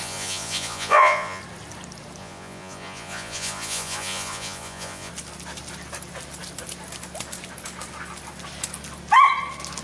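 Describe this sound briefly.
Husky barking in short, pitched barks.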